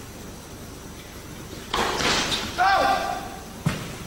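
A tennis ball struck hard with a racket about two seconds in, followed quickly by a second ball impact, then a line judge's single drawn-out shouted call, and a short ball bounce near the end, all in a large indoor arena.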